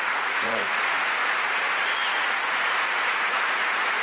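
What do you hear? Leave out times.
Audience applauding, breaking out all at once and holding steady.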